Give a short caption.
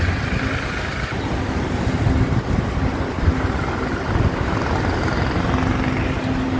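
Diesel engine of a concrete mixer truck running, a steady low rumble with a thin hum that comes and goes.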